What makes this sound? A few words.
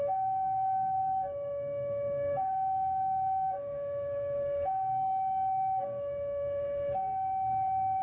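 crossing alarm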